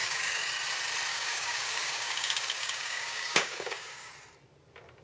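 Corded reciprocating saw running at full speed as a paint shaker, rattling a small model-paint bottle strapped to its blade end, steady for about three and a half seconds. A sharp click follows, and the motor winds down over about a second.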